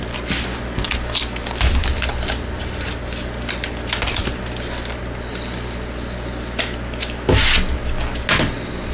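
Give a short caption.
Trading cards being handled and sorted with gloved hands: soft scattered rustles, slides and light clicks.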